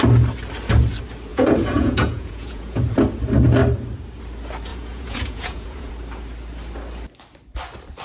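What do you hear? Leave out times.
Plastic refrigerator crisper drawers and produce being handled: drawers sliding and knocking shut, items set down with dull thunks.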